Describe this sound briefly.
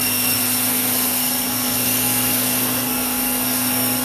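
CAT 1800 PSI, 2.0 GPM electric pressure washer by Active running under load with the trigger held, a steady motor-and-pump hum under the hiss of the spray on concrete.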